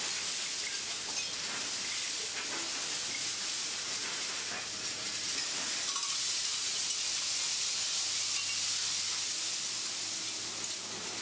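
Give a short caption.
Shredded material pouring off a container loader's conveyor into a steel shipping container: a loud, steady, rain-like hiss of pieces landing, with a low machine hum that comes and goes.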